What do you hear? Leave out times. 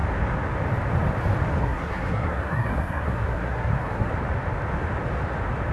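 Steady road noise of a car driving on a highway: tyre rumble and low engine hum.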